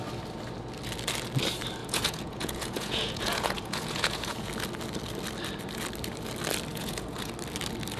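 Stiff camouflage nylon fabric rustling and crinkling as it is folded and handled, with irregular small rustles and clicks. A faint steady hum runs underneath.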